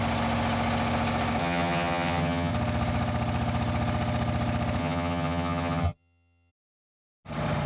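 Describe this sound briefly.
Boat engine running steadily under way.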